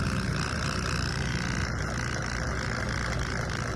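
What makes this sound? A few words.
hair trimmer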